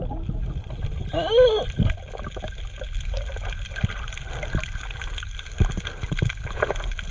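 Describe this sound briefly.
Muffled underwater sound of a diver swimming: water rushing and bubbling in uneven surges against the camera housing.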